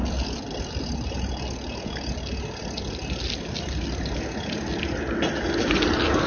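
Bicycle ticking and rattling as it rolls along the road, over a steady rumble of wind and road noise that grows louder near the end.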